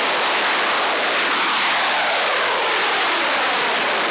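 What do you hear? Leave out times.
Boeing X-32B jet running in hovering, jet-borne flight: a loud, steady rushing jet blast.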